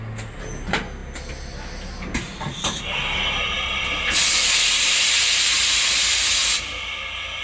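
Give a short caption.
Hurco BMC30 vertical machining center running with a low hum and a few sharp clicks.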